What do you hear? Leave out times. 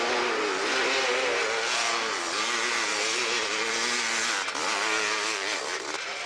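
Dirt bike engine revving hard under full throttle on a steep hill climb, its pitch rising and falling as the rear wheel grabs and spins.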